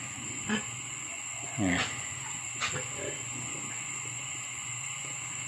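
A sow gives one short grunt about two seconds in, with a couple of faint clicks around it, over a steady low background noise.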